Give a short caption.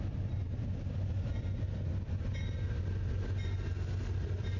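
Amtrak passenger train passing on the adjacent track behind a standing freight train: a steady low rumble of the train.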